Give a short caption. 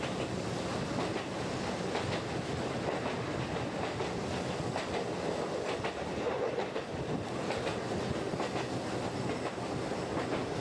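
Konan Railway Owani Line electric train running at speed, a steady rumble with wheels clacking over the rail joints.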